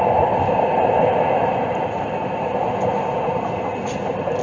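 Electric train moving away along the track, its steady rolling rumble slowly fading as it recedes.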